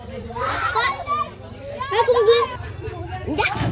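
Children shouting and calling out excitedly while playing in the water, in several bursts. Near the end comes a brief splash of someone jumping into the water.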